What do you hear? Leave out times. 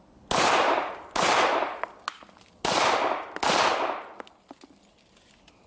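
Gunshots fired one at a time in short strings, each trailing off in a long echo.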